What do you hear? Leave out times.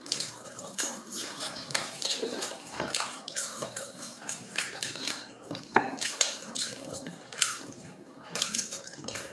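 Close-up wet eating sounds: mouths chewing and smacking on meat eaten by hand, with frequent irregular sharp wet clicks.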